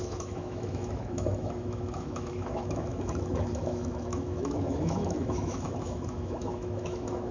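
Water churning and bubbling inside the clear acrylic column of Slobodian's fluid-air displacement gravity generator as its chain of cups turns. The roller chain and cups click and rattle over a steady machine hum.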